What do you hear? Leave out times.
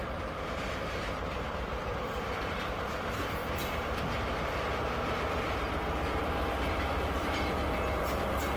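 Departing freight train hauled by diesel locomotives BB 75448 and BB 67471, its empty wagons rolling past in a steady rumble with wheels clacking over the rail joints.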